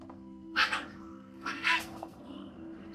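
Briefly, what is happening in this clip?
Puppy barking in play at a rooster.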